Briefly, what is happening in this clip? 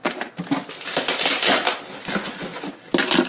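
Cardboard shipping box being torn open by hand, with the packing tape ripped and scraped off and the cardboard flaps pulled back. It comes in irregular bursts of ripping, scraping and rustling.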